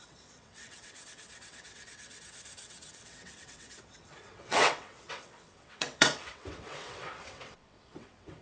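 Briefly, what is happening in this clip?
Wire wool rubbing over a spalted taraire wooden coaster, a scratchy hiss in two long stretches, rubbing down the first coat of oil before the next coat goes on. A few sharp knocks, the loudest sounds, come just before the rubbing and after it.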